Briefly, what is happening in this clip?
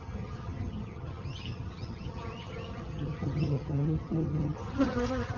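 A mass of honeybees from a bee package buzzing together in a steady, faint hum.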